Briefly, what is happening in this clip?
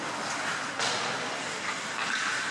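Ice hockey play: skate blades scraping the ice in a steady hiss, with a few sharp clicks of sticks and puck.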